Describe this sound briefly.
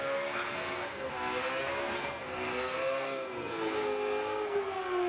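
Holden VK Commodore doing a burnout: its engine held at high revs over the hiss of spinning rear tyres.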